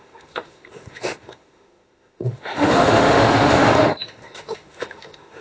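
Janome sewing machine running for a short stitching run of under two seconds, starting about two seconds in, as a fabric strip is sewn on. Before it come a few faint small clicks.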